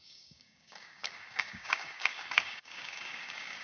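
Applause from a small group of people: a few sharp, separate claps starting about a second in, merging into steady clapping near the middle.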